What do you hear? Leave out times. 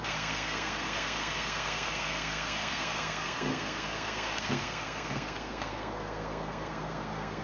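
A steady mechanical hum.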